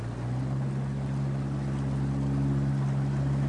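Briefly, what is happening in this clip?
Outboard motor running steadily as a fishing boat travels up a river, with the rush of water and air around the hull.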